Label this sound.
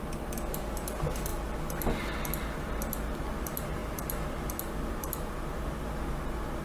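computer mouse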